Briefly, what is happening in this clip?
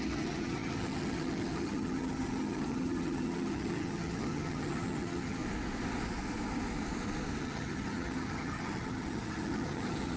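City street traffic heard from a moving bicycle, with wind rumbling on a chest-mounted camera.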